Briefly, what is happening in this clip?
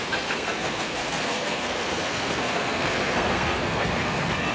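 Canadian Pacific grain train of covered hopper cars rolling by, a steady rumble of steel wheels on the rails with clickety-clack over the rail joints.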